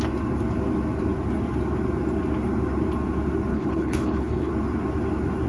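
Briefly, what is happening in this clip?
Steady low rumbling background noise.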